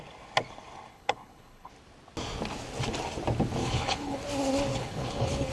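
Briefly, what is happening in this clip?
A few sharp knocks against quiet, the first the loudest.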